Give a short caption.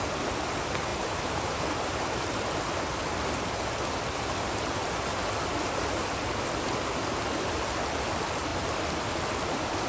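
Fast, shallow stream rushing over rocks: a steady, even rush of water.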